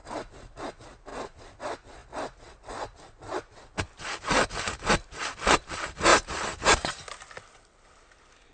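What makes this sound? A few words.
bow saw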